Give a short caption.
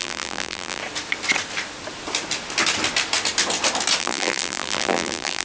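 Yorkshire terrier's claws clicking and pattering on a hardwood floor as it scampers about.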